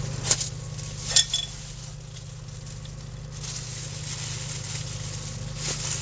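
Hand-rolling raw pork meatballs in disposable plastic gloves: the gloves crinkle and a metal tablespoon clinks against a glass mixing bowl, with two sharp clicks in the first second and a half. A steady low hum runs underneath.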